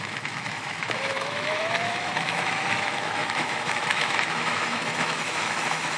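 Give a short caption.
Electric mountain bike riding on a gravel road: a steady crunch and rush of tyres on loose gravel.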